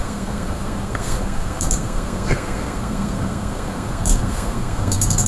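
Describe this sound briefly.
Computer mouse clicking: faint, scattered single clicks.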